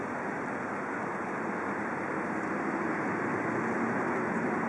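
Steady city traffic noise, with the engine hum of a bus passing in the second half.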